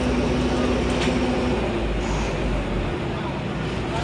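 Engine of a road roller running steadily on a road-paving job, with a low rumble. A steady hum in it stops a little under halfway through.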